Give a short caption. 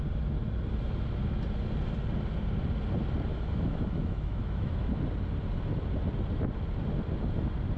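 Steady engine and tyre noise of a car being driven, heard from inside the cabin: a continuous low drone with road hiss.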